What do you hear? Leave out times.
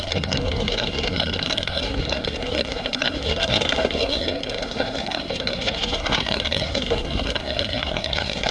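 Steady rumble of wind and riding noise on a camera mounted on a cyclocross bike ridden over grass, with scattered rattles and clicks from the bike later on.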